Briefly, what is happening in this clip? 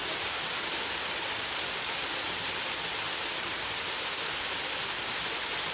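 Waterfall pouring down a rock face into a pool.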